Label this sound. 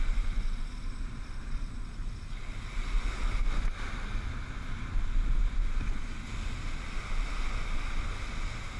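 wind and surf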